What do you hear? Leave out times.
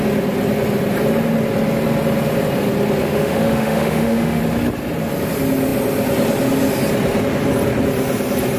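Kato HD512 excavator's diesel engine and hydraulics running steadily under load while digging, heard from inside the operator's cab, with small rises and falls in pitch.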